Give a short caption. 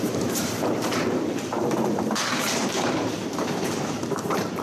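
Candlepin bowling alley noise: balls rolling along the wooden lanes in a steady rumble, with pins clattering and knocking now and then.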